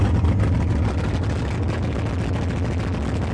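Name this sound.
car engine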